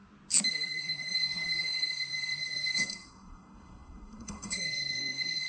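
Megger tester's audible continuity signal giving a steady high beep twice, each about two and a half seconds long, starting with a click as the test lead makes contact. The beep means the circuit is continuous: the cable core being tested is joined through to the earth, which identifies that cable leg.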